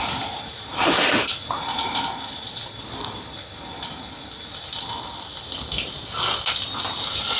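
Besan-battered cauliflower pakoras deep-frying in mustard oil in a kadai: a faint steady sizzle with scattered crackles and pops, and a louder burst of crackling about a second in.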